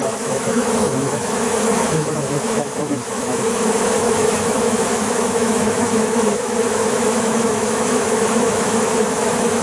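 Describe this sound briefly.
A large swarm of honeybees buzzing in one steady, unbroken hum as the bees mass over and around a wooden hive box.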